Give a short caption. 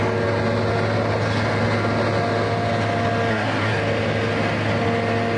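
Concrete mixer truck's diesel engine running steadily, turning the drum while concrete is discharged down the chute: a constant low hum with steady higher tones over it.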